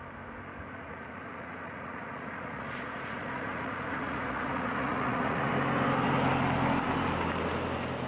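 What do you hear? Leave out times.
A car driving past along the street.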